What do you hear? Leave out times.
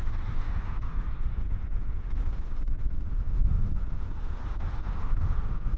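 Wind buffeting the microphone of a phone mounted on a moving bicycle: a loud, steady rumble, with a rushing road noise that rises and falls.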